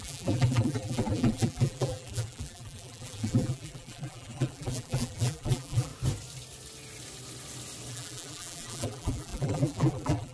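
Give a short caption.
Tap water running into a stainless steel sink while a live lobster's shell is scrubbed with a bristle dish brush, the scrubbing coming in several spells of quick strokes.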